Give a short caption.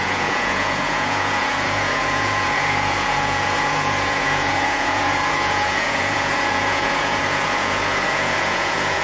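A machine's steady hum and whine with a low throb.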